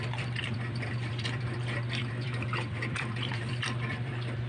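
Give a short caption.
Wet mouth sounds of grapes being bitten off a hanging bunch and chewed: scattered smacks and clicks over a steady low hum.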